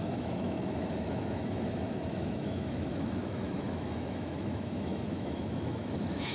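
Freight train gondola cars rolling past, a steady rumble of steel wheels on rail, with a brief hiss near the end.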